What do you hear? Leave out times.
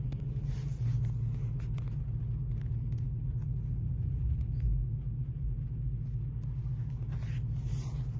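Steady low rumble heard from inside a car, with a few brief clicks and rustles.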